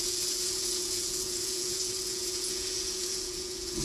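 Butter sizzling steadily as it melts in a hot cast-iron pan, with a steady low hum underneath.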